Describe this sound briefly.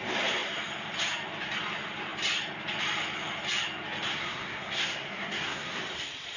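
Sawmill machinery running.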